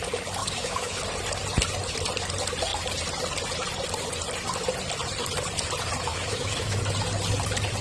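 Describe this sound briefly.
A mass of koi thrashing at the water's surface, with dense, steady splashing that stops suddenly.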